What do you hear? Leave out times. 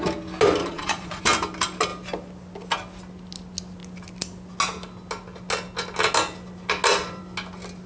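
Scattered metallic clinks and knocks of a spanner, bolts and the exhaust silencer bracket as a motorcycle silencer is refitted, over a faint steady low hum.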